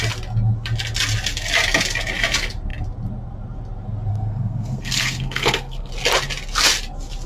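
Handling noise from a large food storage can with a snap-on plastic lid being turned over in the hands: rubbing and scraping for the first few seconds, then a quieter stretch, then a few short scrapes and a sharp click near the end.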